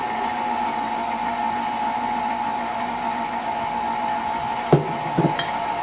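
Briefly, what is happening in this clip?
Electric stand mixer running with its whisk attachment, beating cupcake batter in the bowl.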